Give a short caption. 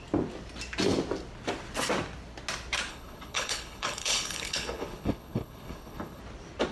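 Irregular clicks and clinks of metal hand tools and engine parts being handled on top of the engine.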